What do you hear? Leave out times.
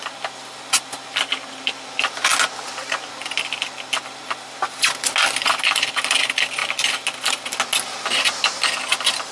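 Scattered clicks and light knocks of small plastic bar clamps and wooden box parts being handled and clamped on a workbench during a glue-up.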